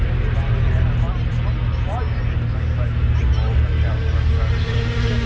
Silverstone Circuit, Towcester, UK - british motorcycle grand prix 2013 ...
motogp fp3 2013 ...
30 August 2013, ~10:00